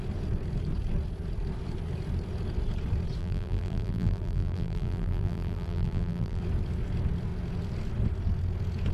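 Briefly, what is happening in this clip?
Steady low rumble of wind on the microphone and bicycle tyres rolling over a concrete path.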